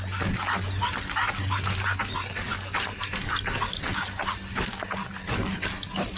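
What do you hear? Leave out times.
A runner's footfalls on a dirt trail: a quick, fairly even run of short strikes.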